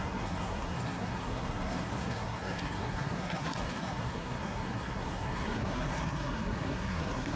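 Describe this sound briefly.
Water splashing and dripping as a wire landing net holding a large catfish is worked in shallow water.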